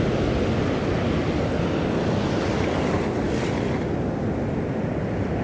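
Ocean surf: broken waves and foamy wash rushing over shallow sand, a steady noise with a heavy low rumble of wind on the microphone.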